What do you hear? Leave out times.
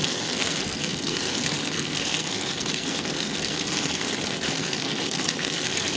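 Heavy rain beating on a moving vehicle and tyres hissing on a wet road, heard from inside the cab over the steady hum of the engine.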